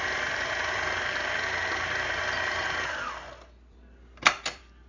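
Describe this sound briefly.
Electric mixer motor beating chocolate frosting.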